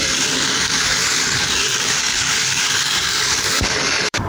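Stir-fried rice noodles sizzling in a hot wok, a steady frying hiss, with one soft knock near the end. The sizzle cuts off abruptly just before the end.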